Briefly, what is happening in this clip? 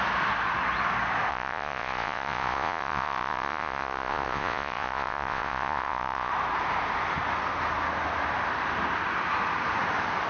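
Jet engines of a twin-engine widebody airliner coming in to land, a steady rushing jet noise with a low rumble underneath.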